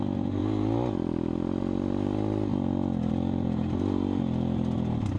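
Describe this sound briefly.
MRF 140 RC pit bike's 140 cc single-cylinder four-stroke engine heard up close from the rider's helmet, revving up and down with the throttle as it rides over rough ground.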